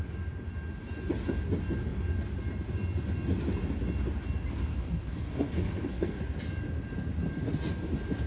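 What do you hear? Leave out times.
Freight train cars, covered hoppers and tank cars, rolling steadily past: wheels rumbling and clicking over rail joints, with a faint steady high-pitched tone above the rumble.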